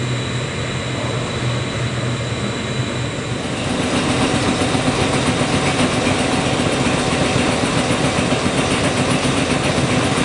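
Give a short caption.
Underfloor equipment of a stationary Tobu 6050 series electric train running: a steady hum with fixed high whining tones.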